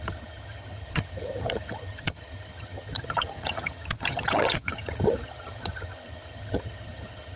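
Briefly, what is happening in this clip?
Underwater sound.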